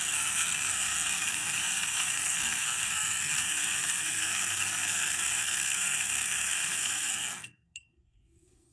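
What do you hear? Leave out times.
A toy's small electric motor running fast off a bench power supply at raised voltage, giving a loud, high, wavering whine and mechanical noise.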